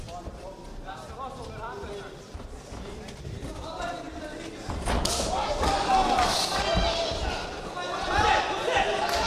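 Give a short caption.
Sports-hall sound of an amateur MMA bout in a ring: shouting voices from the crowd and corners, with dull thuds of bare feet and blows on the ring canvas.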